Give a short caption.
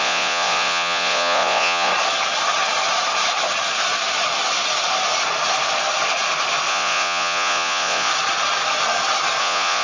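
Small toy motors whirring steadily.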